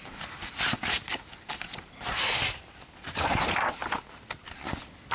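Pages of a large hardback book being flipped by hand: a run of faint paper rustles and flicks, the loudest swish about three and a half seconds in.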